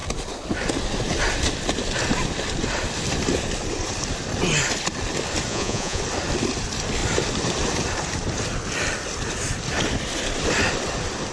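Waves breaking against rocks just below, mixed with wind buffeting the microphone: a steady rushing noise.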